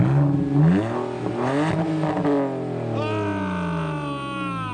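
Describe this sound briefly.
BMW Z4 engine blipped repeatedly through a straight-through twin-pipe exhaust with no muffler.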